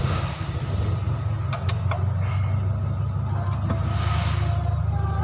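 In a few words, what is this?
engine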